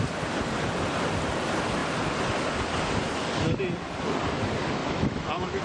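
Ocean surf washing onto the shore with wind buffeting the microphone, a steady rush that eases briefly about three and a half seconds in.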